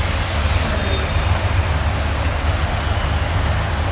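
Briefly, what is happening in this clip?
Insects chirring faintly and steadily.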